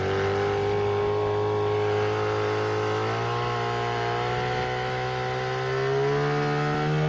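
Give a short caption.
Johnson 15 hp outboard motor running under way.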